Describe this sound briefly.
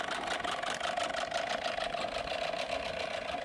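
Manual push reel lawn mower rolling over grass.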